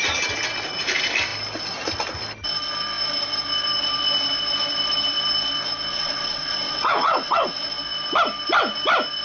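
A dog barking, two barks and then three more in quick succession a moment later.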